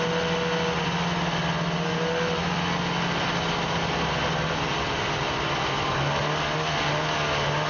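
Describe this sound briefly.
Snowmobile engine running under way along the trail, its pitch rising and dipping with the throttle over a steady low drone and a constant hiss.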